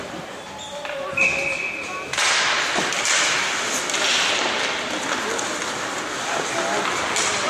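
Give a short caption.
Ice hockey play: skates scraping on the ice, knocks of sticks, puck and boards, and players' voices calling out.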